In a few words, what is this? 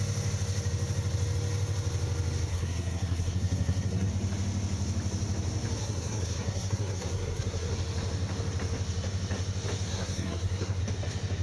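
train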